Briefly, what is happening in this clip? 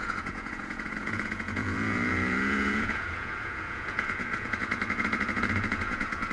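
Yamaha YZ250 two-stroke dirt bike engine, heard on board while riding, revving up and easing off several times.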